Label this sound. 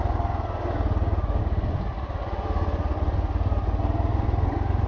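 motorcycle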